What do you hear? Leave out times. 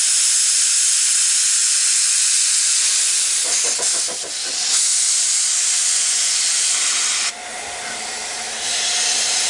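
Narrow-gauge steam locomotive.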